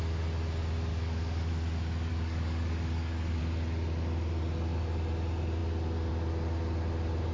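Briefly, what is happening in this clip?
Cessna light aircraft's piston engine and propeller droning steadily, heard from inside the cabin in flight.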